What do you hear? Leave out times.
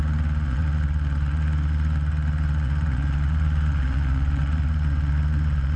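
Aeronca light aircraft's piston engine and propeller running steadily at takeoff and climb power as the ski-plane lifts off a snowy field, a loud, even drone with a strong low hum.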